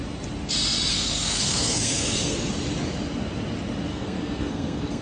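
Compressed air hissing from the radiator water-test rig's air line. It starts suddenly about a second in, is strongest for about two seconds, then eases, over a steady low factory rumble.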